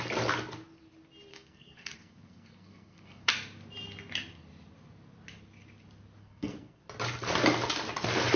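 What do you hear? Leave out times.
Wrappers of surprise eggs and candies crinkling and rustling in bursts as they are torn and unwrapped by hand, with short clicks of plastic between.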